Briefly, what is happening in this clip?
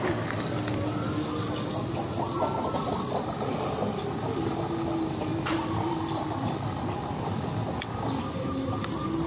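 Steady high-pitched chorus of insects with a pulsing trill under it, and a few sharp clicks standing out over it.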